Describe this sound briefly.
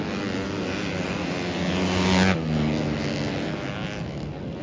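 Off-road racing motorcycles revving hard through the gears, the engine note climbing and dropping in several loud swells as riders pass.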